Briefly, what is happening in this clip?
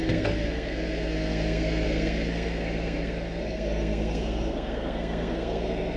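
Bobcat S300 skid-steer loader's diesel engine running close by, its pitch and level shifting as the machine works and drives.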